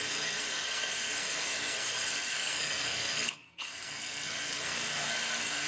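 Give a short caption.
Milwaukee cordless drill boring a hole through a small stainless steel bracket, its motor running steadily under load with a high whine.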